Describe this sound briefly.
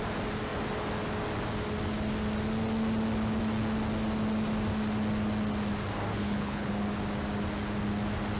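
Aerobeez MXS-R RC plane's motor and propeller running in flight, heard from an onboard camera with heavy wind noise. The drone changes pitch with throttle.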